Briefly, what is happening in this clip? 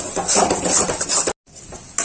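Metal spatula scraping and knocking against a wok as mashed, spiced potato filling is stirred and pressed, in irregular strokes.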